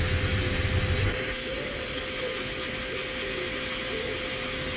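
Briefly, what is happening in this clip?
Sandblast gun in a media blasting cabinet hissing steadily as it strips paint from a metal part, with brief breaks in the hiss.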